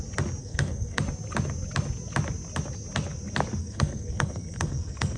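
Jump rope skipping on a rubber mat: a steady, even click of the rope striking the mat about two and a half times a second, over a steady high-pitched background tone.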